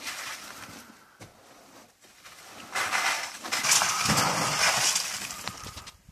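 Snow brush sweeping and scraping snow off a boat's canvas winter cover, with clumps of snow sliding and dropping away. Faint at first, much louder from about two and a half seconds in.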